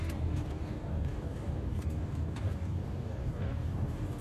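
Steady low rumble of a docked ferry's engines running, with a few faint clicks over it.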